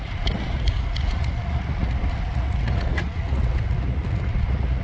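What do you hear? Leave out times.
Wind buffeting the microphone as a steady low rumble with a rushing haze over it and scattered faint clicks.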